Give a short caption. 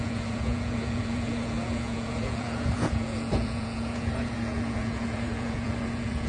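Engine of a shed-hauling rollback truck running with a steady hum and low rumble while its tilted bed unloads a shed.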